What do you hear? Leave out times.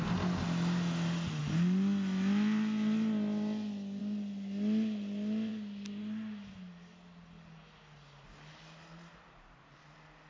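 Cars on a snowy ice track. First a car's engine runs under heavy hiss.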